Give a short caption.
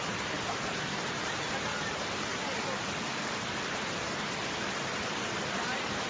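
Waterfall and its pool's rushing water making a steady, even hiss.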